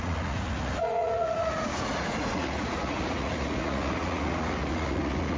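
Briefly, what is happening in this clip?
Train noise from an Amtrak Cascades Talgo passenger train led by an F59PHI diesel locomotive: a steady rumble of wheels on rail under a low engine drone.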